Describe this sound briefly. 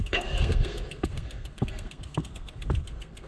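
Mountain bike being ridden over rock: wind rumble on the microphone.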